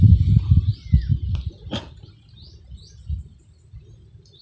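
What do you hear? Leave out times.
Small birds chirping in short calls over a steady high-pitched insect drone.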